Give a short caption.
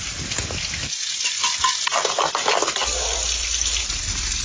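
A metal spoon scraping and clinking against a small hammered-copper Turkish coffee pot (cezve).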